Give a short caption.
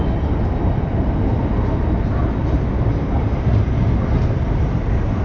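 Southeastern electric multiple unit running past the platform: a loud, steady rumble of wheels on rail.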